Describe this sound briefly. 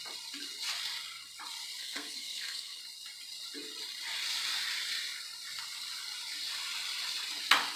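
Hamburger patties sizzling in a frying skillet, a steady hiss, with a few sharp clicks or knocks.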